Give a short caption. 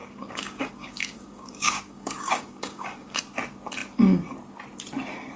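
Close-miked mouth sounds of chewing crispy battered fish and potato wedges.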